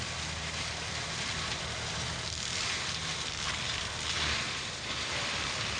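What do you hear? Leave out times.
Diesel engine of a Kubota SVL95 compact track loader running hard, driving a Promac HSM60 drum mulcher as it grinds through brush and deadfall.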